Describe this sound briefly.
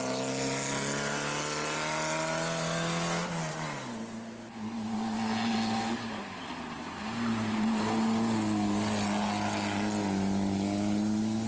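Škoda Favorit race car's four-cylinder engine revving hard as it accelerates up a hill-climb course, its pitch climbing and dropping with each gear change.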